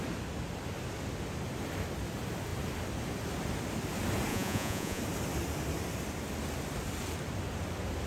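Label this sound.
ocean waves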